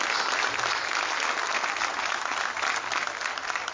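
Crowd applauding, a dense steady clapping that begins to ease off near the end.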